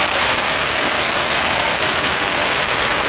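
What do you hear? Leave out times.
Harsh noise wall.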